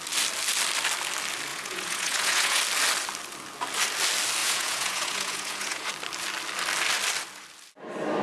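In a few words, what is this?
plastic sheeting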